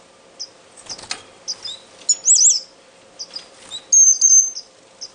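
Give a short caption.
Blue-capped cordon-bleu singing.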